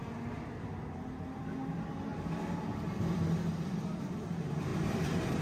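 Streetcar running, heard from inside the car: a steady rumble of motor and wheels on the rails that grows louder as the car picks up speed.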